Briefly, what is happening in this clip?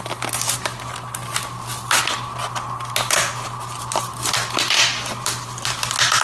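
Blind-box packaging for a vinyl mini figure being torn open and crinkled by hand, in irregular rustling bursts over a steady low hum.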